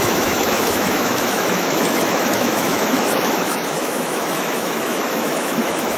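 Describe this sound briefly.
Shallow river rushing over a stony bed.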